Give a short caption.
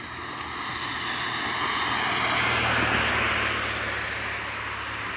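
An aircraft passing overhead.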